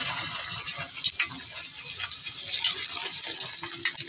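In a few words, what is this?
frying oil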